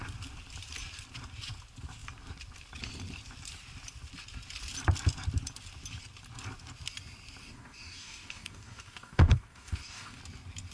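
Climbing rack of carabiners and gear clinking and knocking against granite as the climber moves up a crack, with scuffing of hands and shoes on the rock over a steady low rumble. A few sharp knocks come about five seconds in, and a louder double knock near the end.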